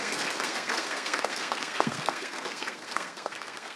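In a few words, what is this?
applause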